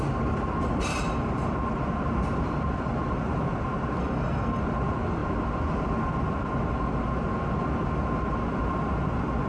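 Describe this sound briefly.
MBTA Red Line subway car running at speed, heard from inside the car: a steady rumble of wheels on rail.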